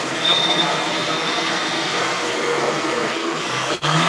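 Countertop blender motor running steadily as it purees a thick cashew cream. It drops out for an instant about four seconds in, then runs on.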